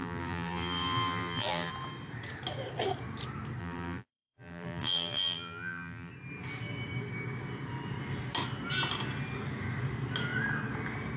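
A spoon clinking against a frying pan as salt and spices are tipped in: four sharp clinks, two of them close together near the middle, over a steady low kitchen hum.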